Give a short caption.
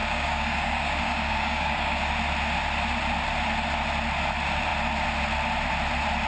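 A light aircraft's engine and propeller running steadily in level flight, an even drone that holds constant throughout.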